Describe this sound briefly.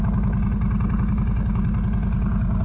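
Harley-Davidson Tri-Glide's Milwaukee-Eight 114 V-twin running through newly fitted slip-on mufflers with 2.5" louvered baffles. It is idling with several throttle blips.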